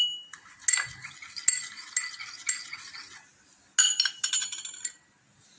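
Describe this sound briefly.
Small drinking glass clinking.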